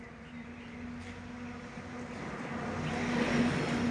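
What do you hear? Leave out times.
A motor vehicle passing by.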